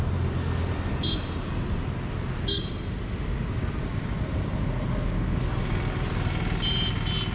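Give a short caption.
Steady road traffic: engines and tyres running past.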